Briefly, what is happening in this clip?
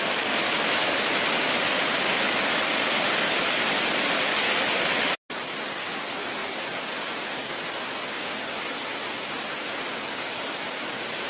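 Heavy tropical rain pouring steadily onto garden foliage and wet ground: a dense, even hiss.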